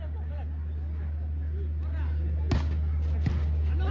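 Two sharp smacks of a volleyball being struck, about three-quarters of a second apart: the serve and its reception. Voices of players and spectators and a steady low hum run underneath.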